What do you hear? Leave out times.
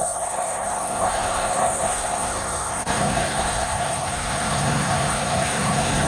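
Pressure washer running: the motor and pump hum steadily under the hiss of the water jet spraying a golf cart's wheel and body.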